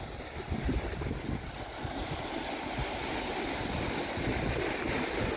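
Small waves washing and breaking on a sandy beach, with wind buffeting the microphone.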